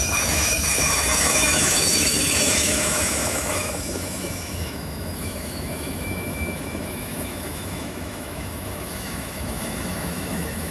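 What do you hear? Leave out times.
Freight train of autorack cars rolling slowly through a curve: steady rumble of the wheels.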